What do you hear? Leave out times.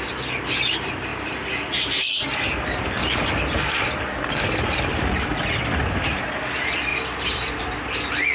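A flock of caged lovebirds chirping.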